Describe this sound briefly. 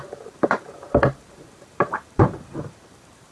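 Hockey stick and puck on a smooth plastic shooting surface: a run of sharp clicks and scrapes as the puck is stickhandled.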